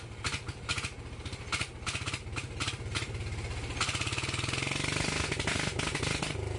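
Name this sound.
diesel engine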